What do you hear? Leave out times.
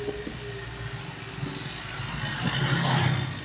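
Motorcycle running along a wet road, a steady engine drone with road noise.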